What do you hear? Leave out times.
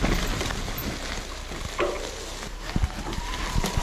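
Riding a Cube HPC SL bicycle, recorded on a GoPro Hero 10.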